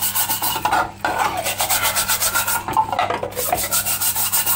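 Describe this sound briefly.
Stiff plastic scrubbing brush scrubbing a metal heater part wet with soapy water.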